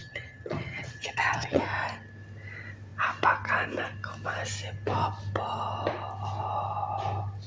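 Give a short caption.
A person whispering in short, broken bursts, over a faint steady low hum.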